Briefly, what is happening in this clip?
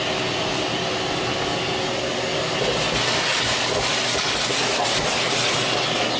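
Shop vacuum running as a steady hiss through its open hose.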